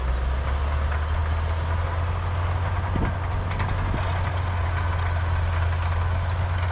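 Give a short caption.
Heavy diesel engine of earthmoving machinery running steadily under load.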